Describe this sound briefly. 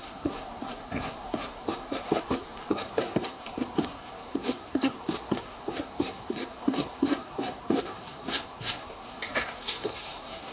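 Pastel rubbing and scratching on paper.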